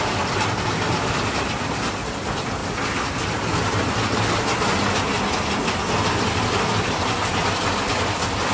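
Steady rushing noise of heavy rain and floodwater running across a flooded street.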